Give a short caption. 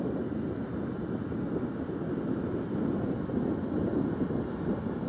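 Small turbine engine of a Skymaster BAE T-45 Goshawk model jet in flight: a steady turbine whine over a rush of air.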